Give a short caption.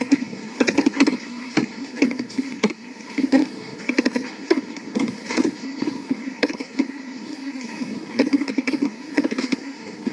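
Typing on a computer keyboard: irregular runs of keystroke clicks with short pauses between them, some keys struck harder than others.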